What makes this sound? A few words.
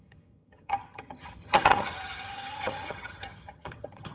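electric motor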